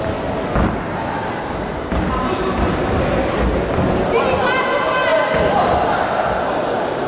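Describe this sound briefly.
Voices shouting in an echoing sports hall during an amateur boxing bout, over repeated dull thuds of gloved punches landing.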